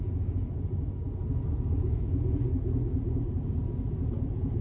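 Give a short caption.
Car driving on the road.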